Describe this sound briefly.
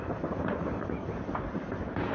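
Many fireworks going off across a city at once: a continuous rumble of distant bangs and crackling.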